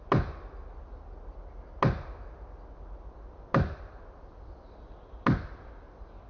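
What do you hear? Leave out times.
Heavy wooden mallet striking wood.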